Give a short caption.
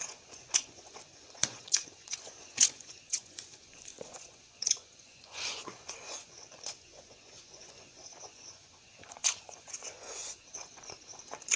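Close-miked eating of rice and chicken curry by hand: wet chewing and lip smacking in irregular sharp clicks, with a few longer squelching stretches.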